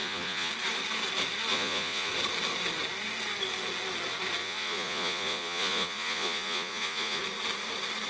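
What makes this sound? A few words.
blender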